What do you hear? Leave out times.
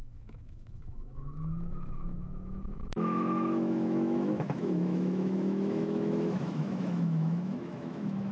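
Competition car's engine heard from inside the car, accelerating hard and shifting up through the gears, the note climbing and dropping with each change.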